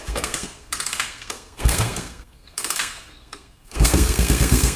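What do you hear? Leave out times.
Honda ATC 350X three-wheeler's single-cylinder four-stroke engine being kick-started: four kicks.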